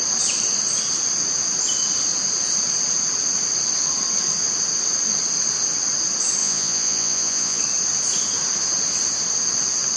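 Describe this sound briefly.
Steady, high-pitched insect chorus that runs without a break.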